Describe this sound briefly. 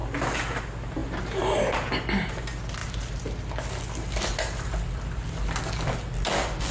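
Clear plastic wrapping rustling and crinkling as a new pleated air filter is unwrapped and handled, with scattered sharp clicks and knocks.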